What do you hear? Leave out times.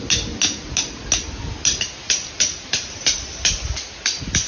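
Tent stakes being hammered into hard ground.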